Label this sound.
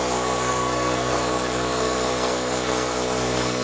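petrol engine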